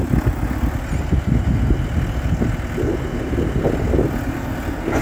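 Farm tractor engine idling, mixed with wind buffeting the microphone. A short rustle comes near the end.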